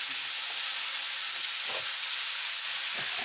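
Sliced mushrooms sizzling in hot oil in an iron kadai, a loud steady frying hiss just after they were added to the oil.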